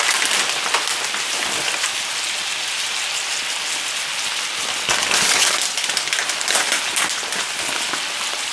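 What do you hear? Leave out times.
Chicken, broccoli and cauliflower sizzling in a frying pan: a steady hiss with scattered sharp crackles.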